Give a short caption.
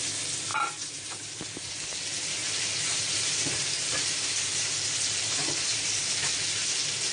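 Chicken wings frying in hot oil in a wok, a steady sizzle with a few sharp clicks.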